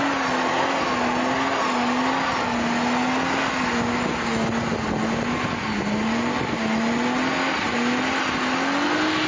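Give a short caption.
BMW E36 saloon's straight-six doing a burnout: the engine is held at high revs while the rear tyres spin with a steady, high tyre squeal.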